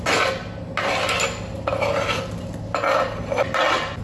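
A metal spoon scraping chopped tomato and onion off a wooden chopping board into a glass bowl of puffed rice, in about five short scrapes and knocks.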